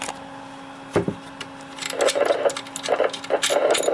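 Metallic clicks and rattling as the antenna connector is worked loose on a GE Rangr mobile two-way radio, over a steady low hum. From about two seconds in, a run of crackly bursts.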